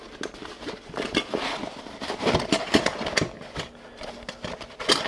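A metal cook pot being worked down into a stiff cordura canvas pouch: the fabric rustles and scrapes, with scattered small clicks and knocks of metal against it and one louder knock near the end.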